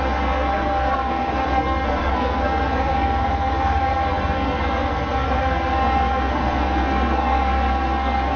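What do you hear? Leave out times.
Steady drone of diesel railcar engines running at low speed or idling, made of several held tones, as a diesel train creeps in to a platform.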